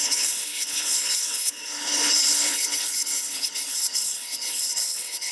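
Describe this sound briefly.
Wood lathe rough-turning a square block of clear acrylic (Perspex): a hand-held turning tool scrapes and chips at the spinning corners.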